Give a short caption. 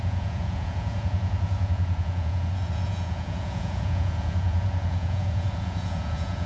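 Diesel-electric freight locomotives rolling slowly past, their engines running with a steady low drone.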